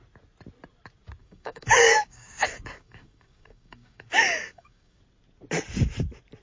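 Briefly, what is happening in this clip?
Several short, breathy gasps of laughter.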